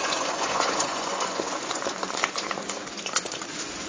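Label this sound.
frying eggs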